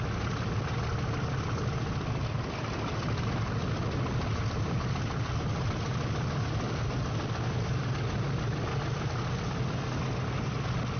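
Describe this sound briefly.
English Electric 16-cylinder diesel of Class 50 locomotive 50035 working hard at the head of a passenger train, heard from a carriage window: a steady low engine drone with a thin high whistle that climbs slowly in pitch, over wind and running noise.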